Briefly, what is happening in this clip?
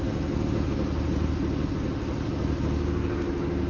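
Fishing boat's engine running steadily while the boat is under way, with wash and wind noise.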